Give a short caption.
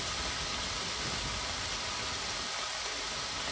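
Frozen lamb chops sizzling between the hot plates of a Tefal Optigrill Elite contact grill, a steady hiss.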